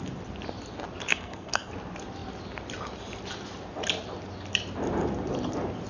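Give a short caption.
Close-miked chewing and biting of fried fish eaten by hand.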